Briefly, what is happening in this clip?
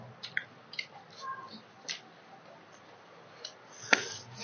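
Close-miked eating by hand: wet squishes and small clicks of fingers mixing rice and curry on steel plates, with chewing and lip smacks.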